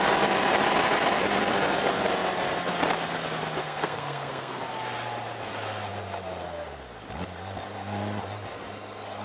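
Caterham R300's engine heard onboard at speed over a loud rush of wind and wet-road noise. The revs fall steadily for several seconds, then climb again in the last few seconds as the car accelerates.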